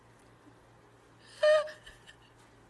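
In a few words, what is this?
child voice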